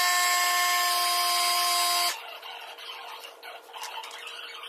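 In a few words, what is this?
machine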